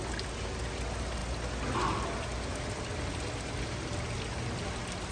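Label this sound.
running water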